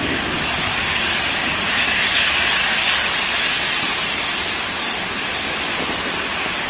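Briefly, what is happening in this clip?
Airbus A320-232's twin IAE V2500 turbofan engines running at high power during the takeoff roll.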